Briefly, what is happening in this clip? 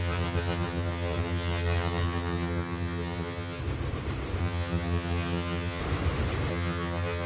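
Freight train of boxcars and covered hoppers rolling steadily past close by: a continuous heavy rumble of steel wheels on rail, with repeated clicks as the wheels pass.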